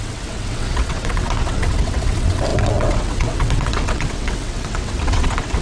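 Computer keyboard being typed on, a run of faint key clicks starting about half a second in: a username and password being entered.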